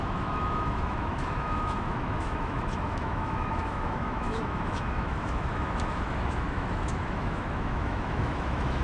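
Steady city street noise of passing traffic, the low rumble growing heavier near the end.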